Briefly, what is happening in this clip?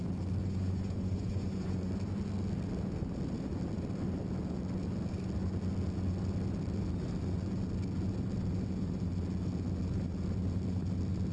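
Propellers and motor running steadily close to the microphone: a constant loud drone with a low, even hum.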